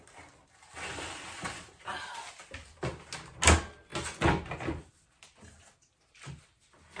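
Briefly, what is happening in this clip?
Kitchen cabinet doors being opened and shut: several knocks and bangs.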